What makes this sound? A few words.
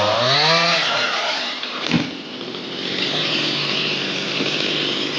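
small engine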